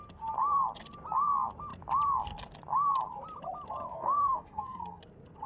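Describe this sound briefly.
Zebra dove (local perkutut) cooing.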